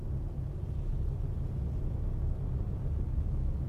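A loud, steady low rumble with no words over it.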